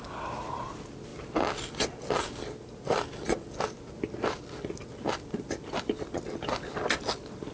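Close-miked chewing of a mouthful of grilled pork belly, pen shell scallop and aged kimchi: wet mouth sounds with many short, irregular crunches.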